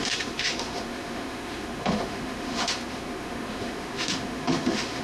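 A few light, scattered knocks and taps from a puppy's paws stepping on a plastic aerobic step platform.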